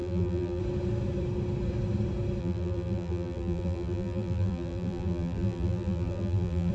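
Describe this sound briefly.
Jet airliner's engines idling at a standstill before the takeoff roll, heard inside the cabin: a steady low rumble with a constant hum that does not change.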